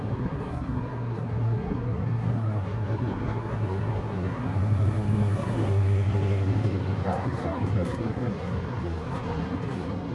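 City street traffic running steadily, with a vehicle's low rumble swelling to its loudest about four and a half to five and a half seconds in and then easing off; faint voices underneath.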